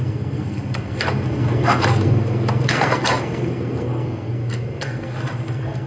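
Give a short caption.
Lever-arm guillotine herb cutter slicing a dried Phellinus (nấm thượng hoàng) mushroom cap into thin strips.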